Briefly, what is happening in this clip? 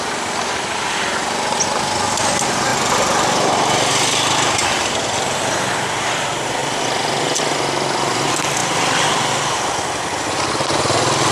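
CC 201 (GE U18C) diesel-electric locomotive running as it approaches at low speed.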